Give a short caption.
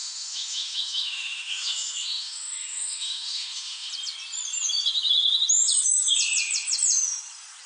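A songbird singing high-pitched phrases of fast trills and chirps.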